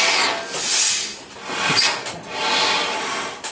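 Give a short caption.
A 1930s butane-fuelled generator engine running slowly, with a steady rhythmic chuffing beat. A high whistle rises and falls with some of the beats.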